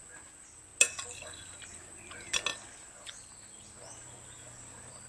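A metal fork clinks and scrapes against a ceramic plate of spaghetti during quiet eating, with two sharp clinks, one about a second in and another about two and a half seconds in.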